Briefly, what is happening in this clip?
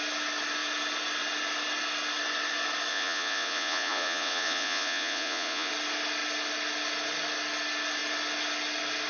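Wood lathe motor running steadily with a constant hum while a paper towel buffs friction polish onto the spinning wooden bowl.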